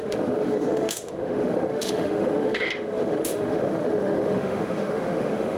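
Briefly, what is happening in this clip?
Hand hammer striking hot spring steel on an anvil, each blow ringing off the anvil, over the steady roar of a propane forge.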